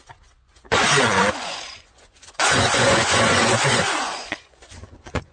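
Angle grinder cutting steel on an old truck fender to remove a brace: two spells of cutting, a short one about half a second in and a longer one from about two and a half to four and a half seconds in, each starting and stopping abruptly. Near the end come a few short, sharp metal clinks and knocks.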